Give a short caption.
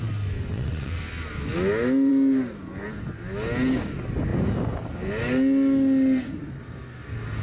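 A 2016 Polaris RMK 800 snowmobile's two-stroke twin engine revving hard in about five bursts, each climbing quickly to a high steady pitch and dropping back.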